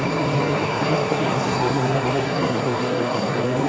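Steady aircraft jet turbine noise: a constant rumble with a faint high-pitched whine held through it.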